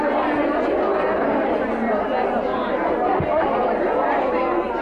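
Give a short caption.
Many women talking at once: steady overlapping chatter in a room, with no single voice standing out.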